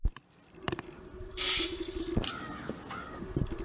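Dry cat kibble poured into a stainless steel bowl, a brief rattling rush, amid knocks and scrapes on a wooden deck.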